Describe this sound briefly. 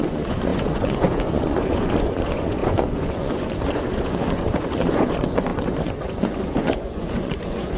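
Wind buffeting the microphone over the steady rumble of an e-bike riding along a rough trail, with occasional sharp knocks and rattles from the bike.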